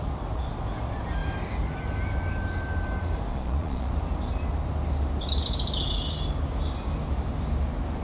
Middle Farm, Firle, East Sussex, UK - After The Picnic
After enjoying a picnic with friends in field just behind middle farm, we lay out on the grass in the late spring sunshine trying to distinguish bird calls.
Lewes, East Sussex, UK